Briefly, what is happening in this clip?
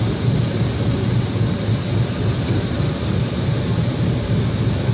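Tram running along its rails, heard from inside the car: a steady, loud low rumble of wheels and motor.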